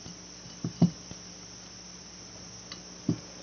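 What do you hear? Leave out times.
A few dull knocks and bumps as the aluminium cylinder head and its valve springs are handled while the springs are pressed down by hand to seat the valve keepers.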